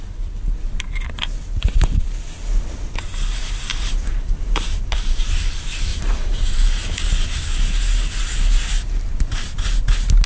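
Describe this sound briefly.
Close, crisp handling of a red plastic 3CE makeup compact: many small clicks and taps of its plastic case.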